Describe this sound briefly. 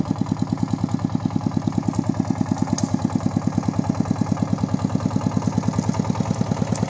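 Single-cylinder diesel engine of a two-wheel walking tractor (công nông) chugging steadily as it pulls a trailer loaded with rubber-wood firewood.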